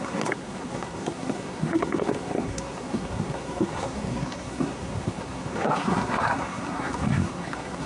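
Irregular wooden knocks and clicks on a small wooden outrigger boat as a fisherman moves about in the hull and handles gear, then a wooden paddle stroking the water near the end.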